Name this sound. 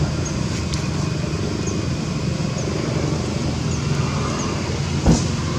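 background noise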